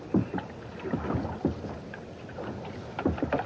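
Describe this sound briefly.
Water splashing beside a small kayak, with irregular knocks and clunks against the hull as a gill net is checked over its side.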